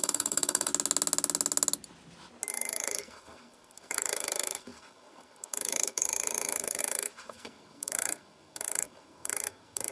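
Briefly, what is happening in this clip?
A steel graver cutting into a brass plate held in an engraver's ball vise.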